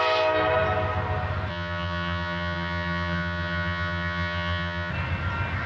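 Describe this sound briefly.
GE Dash 9 diesel locomotive's air horn sounding a chord of several notes in four blasts, long, long, short, long: the standard signal for a grade crossing ahead. Between the blasts the locomotive's diesel engine rumbles low as the freight train accelerates toward the listener.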